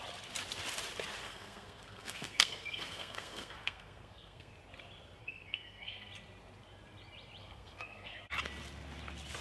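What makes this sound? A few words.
chopping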